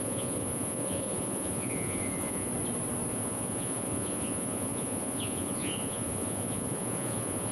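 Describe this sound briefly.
Insects drone steadily at a high pitch while birds call.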